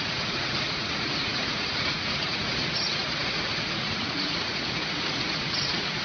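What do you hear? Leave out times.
Steady, even hiss of background noise.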